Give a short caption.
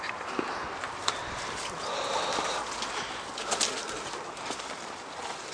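Footsteps pushing through dense, overgrown undergrowth: leaves rustling and twigs cracking.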